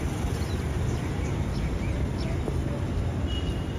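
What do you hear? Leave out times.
Steady low outdoor rumble of background noise.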